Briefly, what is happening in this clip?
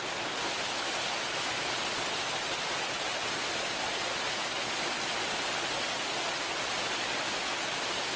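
Water rushing and splashing close up as a small mountain stream cascades over rocks.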